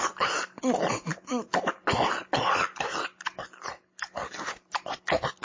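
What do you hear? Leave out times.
Close-miked eating sounds from a lobster mukbang: irregular smacking, slurping and chewing bursts.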